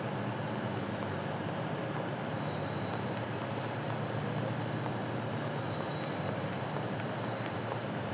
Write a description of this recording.
glasgow central station, rush hour, diesel train engine rumble